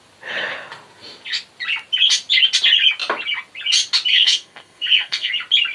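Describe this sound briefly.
Budgerigars chattering and warbling in their cage: quick runs of chirps and squeaks in bursts, with short pauses between.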